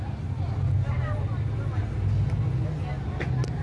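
City bus engine and drivetrain running with a steady low drone, heard from inside the cabin, with a few sharp clicks or rattles a little after three seconds in.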